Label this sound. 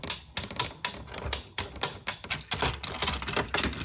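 toy crane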